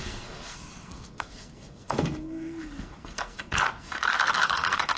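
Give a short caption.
Cardboard mailer being torn open by hand in close-up, with sharp rips and clicks and stretches of tearing and crinkling paper.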